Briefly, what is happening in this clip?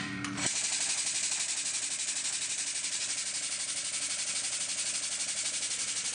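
Shop press pump running with a steady, fast mechanical chatter as the ram forces a new wheel bearing onto a 1964 Lincoln Continental rear axle shaft.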